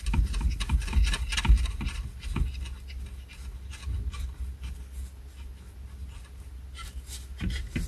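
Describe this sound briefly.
Hands working behind a car seat back at a headrest mount bar, fitting its nuts.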